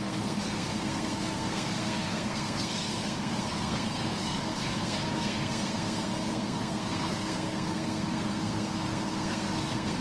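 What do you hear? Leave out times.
A water tanker truck's engine runs steadily, with the hiss of a high-pressure hose jet spraying the pavement.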